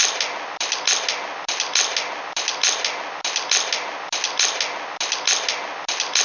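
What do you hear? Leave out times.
Sharp clicks and cracks in a strictly even repeating pattern.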